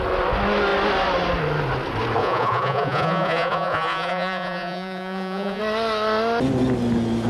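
Peugeot 309 GTI rally car's engine at high revs, wavering at first and then rising steadily in pitch as it accelerates hard. It breaks off abruptly near the end, giving way to a steadier tone.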